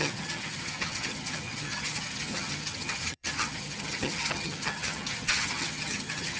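Hailstones pelting down onto wet brick paving and nearby structures, a dense, steady clatter of countless small impacts. The sound drops out for an instant about halfway through.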